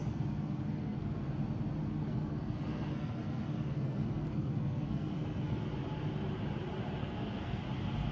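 Changi Airport Skytrain people-mover car moving along its guideway, a steady low rumble with an electric whine that comes in about halfway through and grows stronger as the car draws near.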